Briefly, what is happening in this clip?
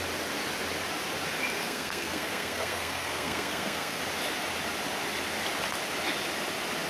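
Steady rush of flowing stream water.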